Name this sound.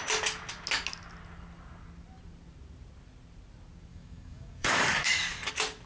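rifle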